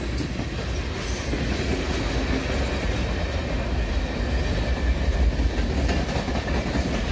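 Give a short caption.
Freight cars (tank cars, covered hoppers and refrigerated boxcars) rolling past close by: a steady rumble of wheels on rail.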